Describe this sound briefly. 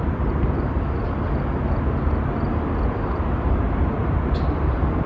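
Steady low rumble, with faint short chirps like small birds and a few brief clicks.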